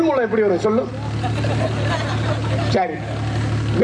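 A man's voice through a stage microphone and loudspeaker, over a steady low hum.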